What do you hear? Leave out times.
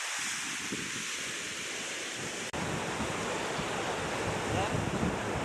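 Sea surf washing against a rocky shore.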